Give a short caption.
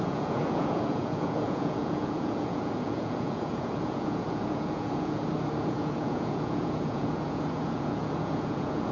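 Steady hum of trams standing at a tram stop with their onboard equipment running, over a background of traffic noise.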